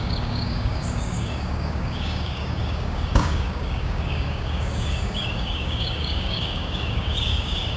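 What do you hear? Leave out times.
Insects calling in forest.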